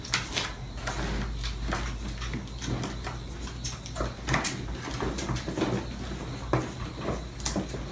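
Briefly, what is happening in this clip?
Maltese puppies playing with a foil balloon and its ribbon: a scatter of soft rustles and light taps.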